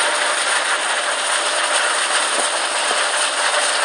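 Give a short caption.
Viksund motor sailor under way close by: its engine runs steadily under the hiss and splash of its bow wave and wash.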